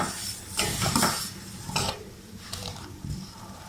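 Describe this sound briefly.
Steel ladle stirring thick corn kheer in a stainless steel pan.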